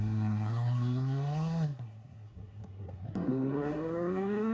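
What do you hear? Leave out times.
A BMW sedan's engine accelerating hard.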